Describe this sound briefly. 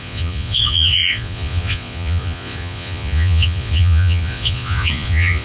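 Birds chirping on and off, with scattered short clicks from a man eating rice and fish by hand, over a low rumble that comes and goes.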